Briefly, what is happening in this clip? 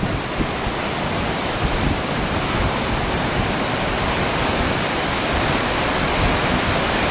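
Steady rushing roar of big whitewater rapids: a river's standing play wave breaking and churning without pause.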